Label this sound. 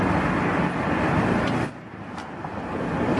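street ambience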